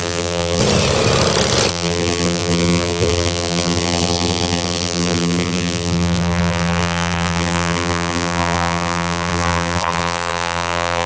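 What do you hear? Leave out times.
Several racing riding lawn mowers' small engines running together as they lap the track.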